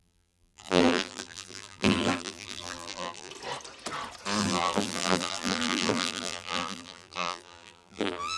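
Loud wet toilet noises: splashing, gushing water in a toilet bowl, starting suddenly about half a second in after near silence and going on in uneven surges, with a few short rising squeaks near the end.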